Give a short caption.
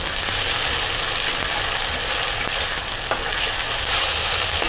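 Ground onion paste sizzling steadily in hot mustard oil in a kadai, with a few clicks and scrapes from a metal spatula stirring it.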